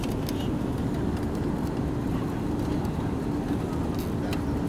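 Steady cabin noise inside an Airbus A340-600 on approach: the rush of airflow and the drone of its four Rolls-Royce Trent 500 engines, with a steady hum and a few light clicks.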